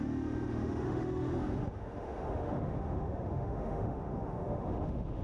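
Single-cylinder 160 cc motorcycle engine running at steady revs under way, heard from the rider's seat with wind and road noise; its steady note drops out suddenly about one and a half seconds in, leaving mostly wind and road rush.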